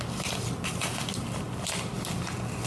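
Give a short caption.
Small plastic bag of baking soda crinkling and rustling as a spoon digs powder out of it, in irregular small clicks and crackles.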